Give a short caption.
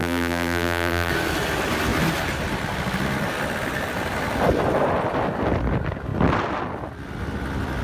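Quad bike (ATV) engine running while riding over sand, its pitch rising and falling as the throttle changes, with wind rushing over the microphone.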